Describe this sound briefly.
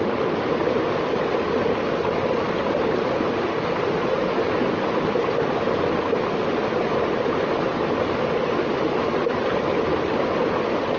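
Small stream pouring in a short cascade over rocks into a shallow pool: a steady rush of splashing water.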